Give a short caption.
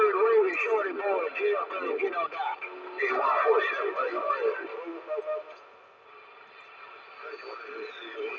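Voices of distant AM stations on the 11-metre CB band, heard through a CB radio's speaker, garbled and fading under static.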